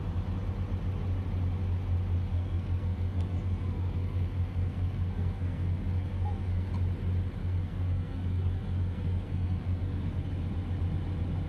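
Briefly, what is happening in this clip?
LiuGong crawler excavator's diesel engine running steadily, a low drone with no change in pace as the machine works its arm.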